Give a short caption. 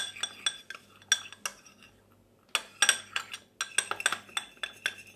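Metal teaspoon stirring in a glass bowl, clinking and scraping against the glass in quick irregular strokes.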